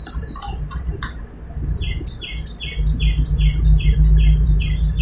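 A small bird chirping faintly in a steady series, about two to three short, high, falling chirps a second, starting about one and a half seconds in, over a low room hum.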